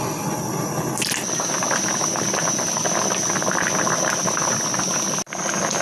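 Water with potato pieces boiling in a metal wok, a dense run of small bubbling pops over a faint steady high tone. A brief knock comes about a second in, and the sound breaks off for a moment near the end before bubbling resumes at a harder boil.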